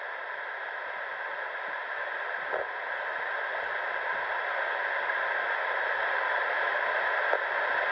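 Steady hiss of radio static from a railroad radio scanner, with no voice on the channel, slowly growing louder.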